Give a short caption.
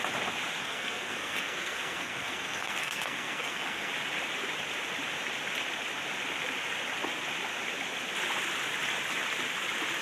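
Food frying in hot oil: a steady sizzle.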